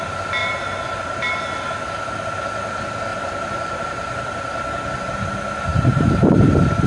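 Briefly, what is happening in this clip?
O-gauge Lionel model train.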